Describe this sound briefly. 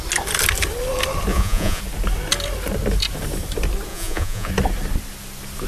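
Handling noise of a largemouth bass being clipped onto a hand scale and weighed on a boat deck: scattered clicks and knocks over a low rumble.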